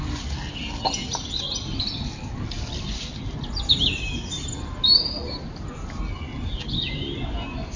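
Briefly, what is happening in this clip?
Birds chirping in the trees.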